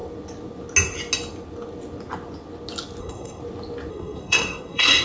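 A metal fork clicking and scraping against a ceramic plate as food is scooped up, with soft chewing in between. There are a few sharp clicks, the loudest near the end.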